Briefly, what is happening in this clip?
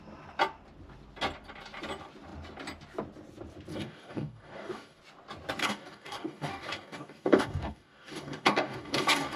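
Hand work on electrical cables and tools: irregular scraping, rubbing and clicking, with occasional louder knocks.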